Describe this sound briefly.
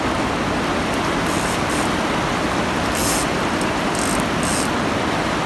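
Steady rush of river water, with a few brief hissing bursts on top.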